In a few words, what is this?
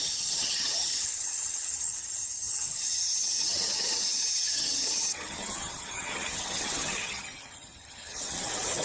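hiss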